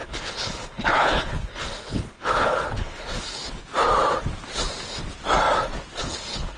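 A person breathing hard and rhythmically, one loud, noisy breath about every one and a half seconds, six in all.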